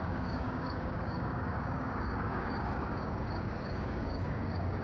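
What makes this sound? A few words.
cricket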